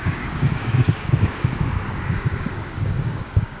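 Wind buffeting the microphone outdoors: an uneven low rumble of gusts surging and easing, with a faint steady hiss behind it.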